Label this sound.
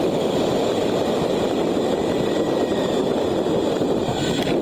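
motorcycle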